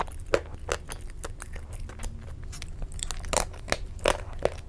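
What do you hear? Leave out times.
Close-miked biting and chewing of Turkestan clay chalk coated in soft paste: soft crunches and a dense run of small crackles as the chalk breaks up in the mouth, with several louder, sharper bites spread through.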